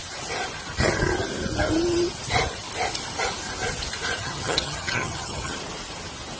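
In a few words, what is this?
dog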